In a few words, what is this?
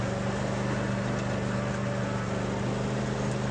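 riding mower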